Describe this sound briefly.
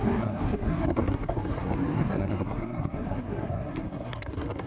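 Wind buffeting the microphone over the low rumble of a Boeing 747-400's four jet engines climbing out after takeoff.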